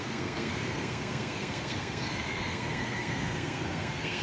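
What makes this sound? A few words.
rain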